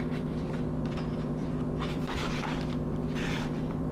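A page of a hardcover picture book being turned by hand: faint paper rustling, mostly a little past the middle, over a steady low hum.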